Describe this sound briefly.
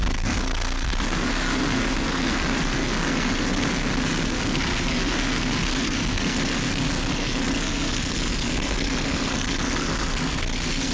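Racing kart's Briggs & Stratton Animal single-cylinder four-stroke engine running hard at a fairly steady pitch, recorded onboard and mixed with heavy wind buffeting on the camera microphone.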